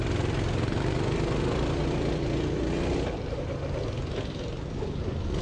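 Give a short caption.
Pit bike engine running under a rider, revving up and easing off several times as it accelerates along a dirt track.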